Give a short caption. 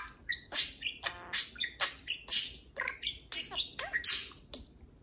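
Two budgerigars chattering face to face: a quick, unbroken stream of short sharp chirps, clicks and buzzy warbles.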